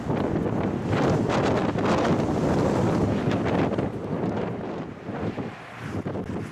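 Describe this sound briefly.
Boeing 777's GE90 engines at takeoff thrust: a loud jet rush that builds as the aircraft rolls away.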